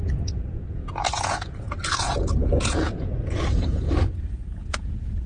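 A person chewing and crunching chips, with four or five crunches in a row, followed by a single sharp click near the end.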